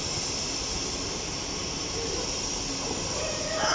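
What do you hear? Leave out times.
Steady background hiss with no speech.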